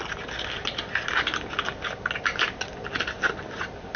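Long fingernails clicking and tapping on a plastic lip gloss tube and its wrapping as it is handled and unwrapped: a quick, irregular series of light clicks.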